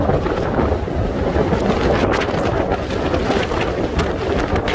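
Steady rushing wind noise buffeting the microphone, with gusts now and then over a constant low rumble, as heard from an aircraft flying over the crater.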